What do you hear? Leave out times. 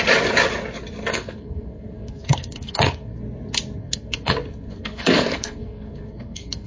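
Scattered light clicks, knocks and scrapes of ice and a tall drink bottle being handled.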